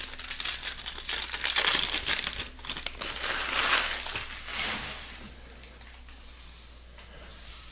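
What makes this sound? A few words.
card pack wrapper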